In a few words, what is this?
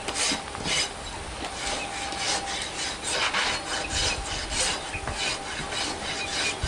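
hoof rasp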